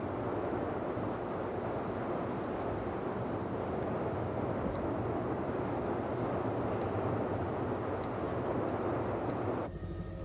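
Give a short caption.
Steady roar of tornado-force wind buffeting the camcorder microphone, with no separate impacts standing out.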